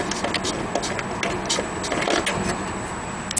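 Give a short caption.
Antique Vienna wall clock movement ticking, mixed with uneven sharp clicks and knocks from hands handling the case and pendulum. One louder knock comes late on.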